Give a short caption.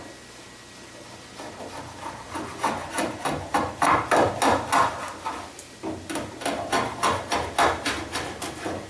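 Wood River chisel plane scraping dried glue squeeze-out off a glued-up wood panel.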